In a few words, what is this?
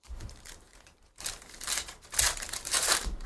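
card pack wrapper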